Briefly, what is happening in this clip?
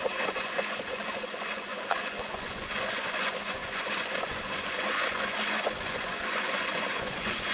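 Crinkly rustling and crackling of a thin black plastic insulating sheet being peeled back and handled inside an opened laptop, with scattered small clicks and ticks of fingers and tools on the parts.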